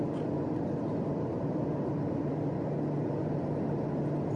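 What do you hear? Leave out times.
Loud, steady vehicle noise: a continuous rumble with a constant low hum underneath.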